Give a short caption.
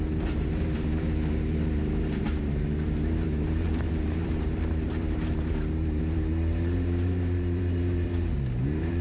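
Polaris RZR XP 1000 side-by-side's parallel-twin engine running steadily under throttle on a trail.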